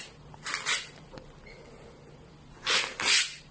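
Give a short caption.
Wooden pet slicker brush raking through single-strand macrame cord fringe, combing the strands out into fluff.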